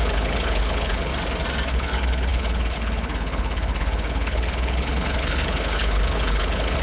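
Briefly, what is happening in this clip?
Old tractor engine running steadily at low speed, growing a little louder as the tractor comes closer.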